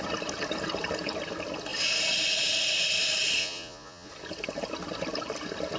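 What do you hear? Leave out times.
A scuba diver breathing through a regulator underwater.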